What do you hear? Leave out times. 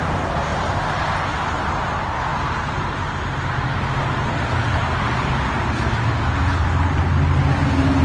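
Road traffic going by: a steady rush of tyres and engines.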